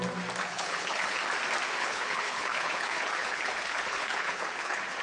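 Audience applauding steadily, a dense clatter of many hands clapping, as the last held note of the choir and ensemble dies away in the first moment.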